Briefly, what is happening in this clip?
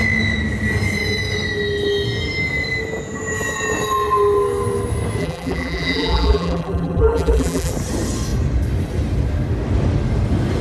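Double-stack intermodal freight train's container well cars rolling past close by: a steady rumble of wheels on rail, with many brief high squeals from the wheels at shifting pitches throughout.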